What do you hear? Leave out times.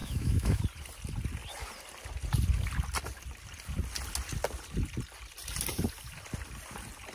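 Wind gusting on the microphone in irregular low rumbles, with rustling of dry reeds and boots sloshing through a shallow, muddy ditch.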